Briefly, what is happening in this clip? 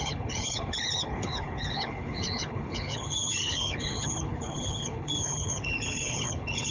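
Young kestrels giving repeated short, high-pitched calls, several birds at once.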